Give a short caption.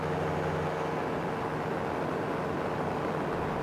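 Ultralight trike's engine droning steadily in flight, mixed with wind noise.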